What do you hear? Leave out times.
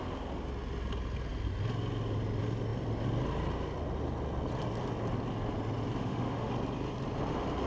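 Yamaha Ténéré 700's parallel-twin engine running under way.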